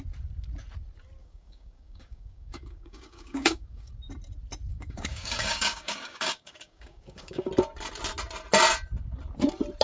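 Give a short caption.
Kitchenware clinking: a few scattered knocks.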